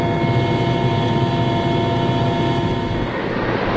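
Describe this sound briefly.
Helicopter cabin noise: a steady engine and gearbox whine with several high tones over a low rumble.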